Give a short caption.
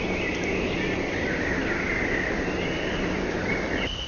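A steady high insect trill, cricket-like.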